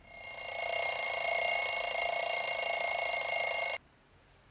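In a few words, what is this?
alarm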